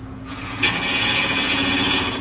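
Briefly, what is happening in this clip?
Wood lathe running while a gouge cuts along a spinning green-wood natural-edge bowl, truing up the wobble it has taken on as it dries.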